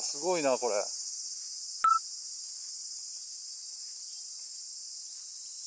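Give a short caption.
Steady, high-pitched chorus of insects in the surrounding woods.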